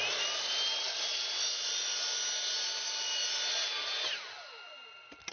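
Electric miter saw starting up with a rising whine and cutting through PVC pipe, running loud and steady for about four seconds. It is then switched off and winds down with a falling whine, and a few sharp knocks follow near the end.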